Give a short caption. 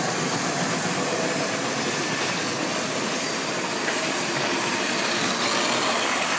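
Model railway locomotives and rolling stock running on the track: a steady whirr of small electric motors and wheels on rail.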